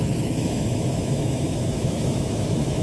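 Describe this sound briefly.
Hot-air balloon's propane burner firing overhead.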